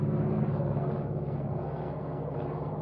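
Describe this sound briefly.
Airbus A400M's four TP400 turboprop engines and eight-bladed propellers running on landing approach.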